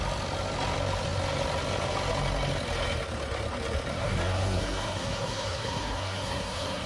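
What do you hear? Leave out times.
Heavy diesel engine of earth-moving or farm machinery running steadily, its low rumble swelling a few times as if working under load.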